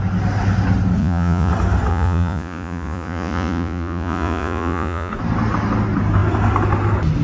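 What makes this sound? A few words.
car engine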